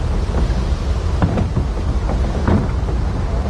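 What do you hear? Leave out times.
Wind buffeting the camera microphone as a steady low rumble.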